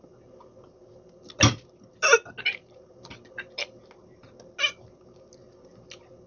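A woman gagging after swallowing a raw egg: a string of short, irregular choking noises, the loudest about one and a half seconds in.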